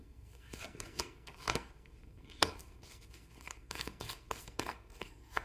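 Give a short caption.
Tarot cards being handled: shuffled in the hands and laid down one at a time on a table, making a string of irregular soft snaps and taps.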